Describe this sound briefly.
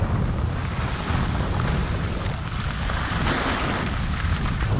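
Wind buffeting the microphone of a skier's point-of-view camera while skiing downhill, a steady low rumble, with skis hissing over packed snow in surges during turns.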